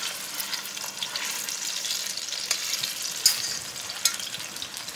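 Slab of pork belly sizzling steadily in hot fat in a stainless steel pot as it sears, with a couple of sharper crackles near the end.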